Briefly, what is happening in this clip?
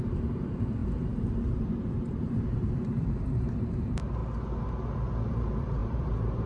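Steady low rumble of road and engine noise heard inside the cabin of a car driving at speed on a dual carriageway.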